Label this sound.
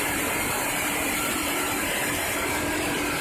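V8 engine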